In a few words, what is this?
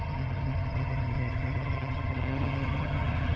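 truck engine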